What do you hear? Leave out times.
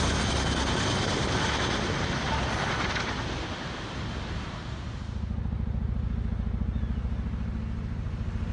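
Boeing CH-47 Chinook tandem-rotor helicopter flying past very low, its rotors throbbing under engine noise.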